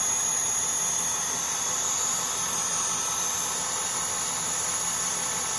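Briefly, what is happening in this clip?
Colchester Student lathe taking a heavy roughing cut in hardened 17-4 PH (H1025) stainless steel with a carbide TCMT insert at 1000 rpm, 1.5 mm depth of cut. The sound comes in as the tool enters the cut and runs steadily, with a high-pitched whine over it.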